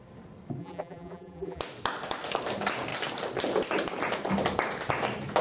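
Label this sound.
clapping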